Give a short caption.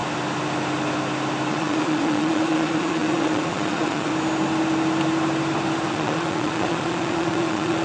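A diesel train heard from inside the car as it runs along the line: a steady rumble and hiss of wheels and running gear.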